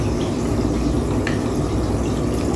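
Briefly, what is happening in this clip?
Aquarium water bubbling and dripping over a steady low hum.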